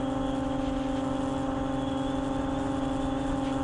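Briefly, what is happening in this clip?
RC model plane's motor running at a steady high pitch, heard from a camera riding on the plane in flight, with wind noise over the microphone.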